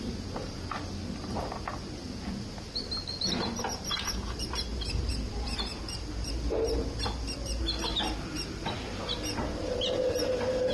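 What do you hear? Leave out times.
Canaries giving faint, short high chirps.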